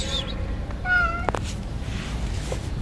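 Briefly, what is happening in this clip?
Ginger kitten meowing several times in short, high-pitched meows.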